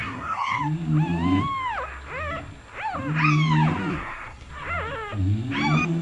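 Newborn English bulldog puppies crying and squeaking, a string of seven or eight short, high cries that rise and fall in pitch, with lower grunting sounds underneath.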